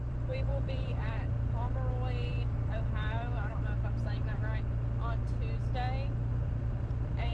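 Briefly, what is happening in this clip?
Steady low drone of a vehicle's engine and road noise heard inside the cabin while driving.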